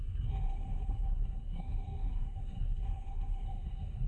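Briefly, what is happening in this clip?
Inside a car's cabin while it drives over a rough, rocky dirt track: a steady low rumble of tyres and suspension on gravel.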